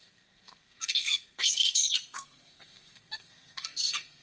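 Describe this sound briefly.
Young macaque screaming in a series of short, shrill, high-pitched cries with wavering pitch.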